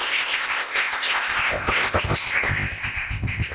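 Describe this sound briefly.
An audience applauding.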